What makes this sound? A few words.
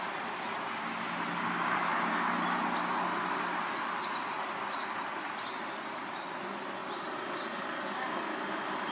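ambient noise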